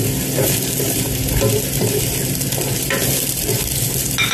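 Chopped onion sizzling in hot oil in a nonstick pot, with a spatula stirring and knocking against the pan a few times.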